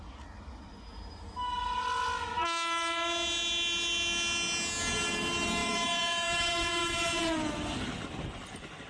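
Indian Railways electric locomotive sounding its horn: a short single note about one and a half seconds in, then a loud multi-tone chord held for nearly five seconds that sags in pitch near the end, over the rumble of the approaching train, which fades afterwards.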